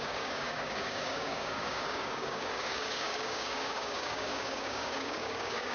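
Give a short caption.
A field of dirt-track street stock race cars running at racing speed around the oval, their engines making a loud, steady, unbroken drone.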